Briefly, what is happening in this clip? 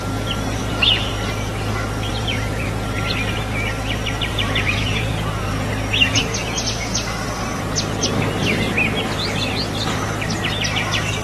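Birds chirping and calling: many short high notes and trills throughout, over a steady low hum.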